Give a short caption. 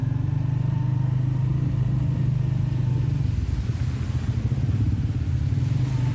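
Small motorcycle engine running steadily at a low, even hum as it rides through flood water.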